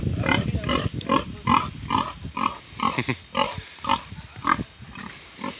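A sow grunting in a steady run of short grunts, about two or three a second, as she roots in the soil with her snout.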